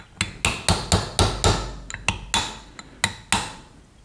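A hammer tapping on a punch against the steel inner race and cage of a CV joint, working the ball bearings into the outer race. About ten sharp metallic taps, many in quick pairs, with a short pause near the end.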